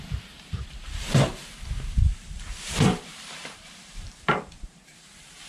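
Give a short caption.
Sheaves of rice being threshed by hand, beaten against a slanted wooden threshing board.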